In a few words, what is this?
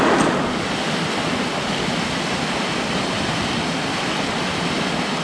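stream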